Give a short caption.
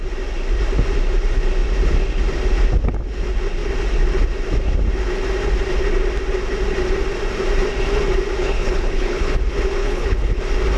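Vehicle driving at speed: a steady engine and road drone over a heavy low rumble.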